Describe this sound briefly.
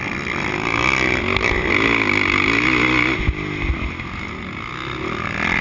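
Honda TRX450R quad's single-cylinder four-stroke engine racing at full throttle.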